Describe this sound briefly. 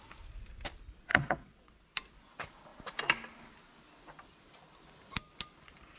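Old wooden louvered window shutters being handled, giving irregular sharp knocks and clicks of wood and metal shutter hooks, several of them louder.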